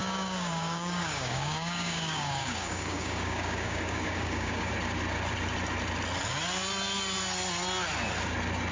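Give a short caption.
Gas chainsaw cutting into the trunk of a large pine tree.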